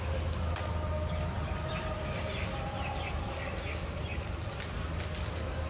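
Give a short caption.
Outdoor ambience: a steady low hum with faint high chirps, broken by a few sharp clicks.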